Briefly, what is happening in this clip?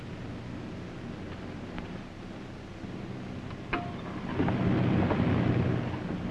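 Aircraft engine drone heard inside the cabin.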